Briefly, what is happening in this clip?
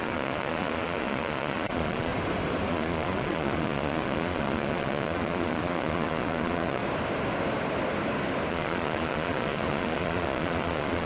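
Steady, even rush of breaking ocean surf.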